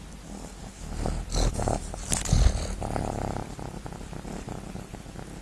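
A kitten purring close to the microphone while being stroked. A cluster of rustles and bumps from fur brushing the phone is loudest about one and a half to two and a half seconds in.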